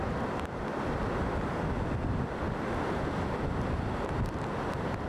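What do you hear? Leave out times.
Heavy hurricane surf breaking and churning around the wooden pilings of a pier.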